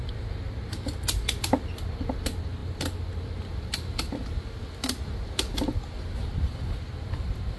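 Ratchet strap being worked by hand over a beehive: a run of sharp, irregular metallic clicks from the ratchet, thickest from about a half to one and a half seconds in and carrying on sporadically until near the end, over a steady low hum.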